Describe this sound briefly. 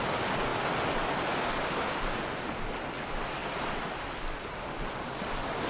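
Sea waves breaking on a beach.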